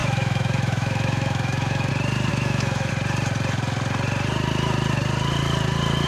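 Hero Honda 100cc single-cylinder four-stroke motorcycle engine running while riding over a rough quarry dirt track. The engine sound dips briefly right at the start, then holds steady.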